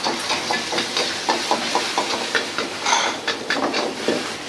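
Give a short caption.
Metal wok ladle clanking and scraping rapidly against a wok as food is stir-fried over a high gas flame, over a steady rush of burner noise and frying.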